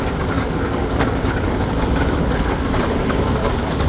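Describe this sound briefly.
Loaded hotel luggage trolley's wheels rolling over brick paving: a steady low rumble with a few light clicks.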